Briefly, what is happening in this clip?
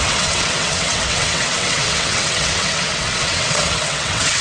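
Sliced beef sizzling as it stir-fries in a very hot steel wok.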